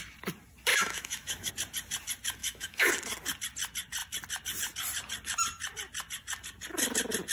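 Pomeranians growling in a rapid, rasping run while tugging a plush toy, with two loud sharp barks about a half and two and a half seconds in, and a higher, wavering growl near the end.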